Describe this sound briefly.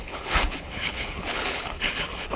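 Wind buffeting the microphone of a moving mountain bike, with scattered clicks and rattles from the bike.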